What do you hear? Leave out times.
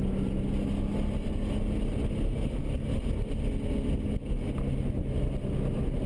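Nissan GT-R R35's twin-turbo 3.8-litre V6 heard from inside the cabin on track, with tyre and road noise.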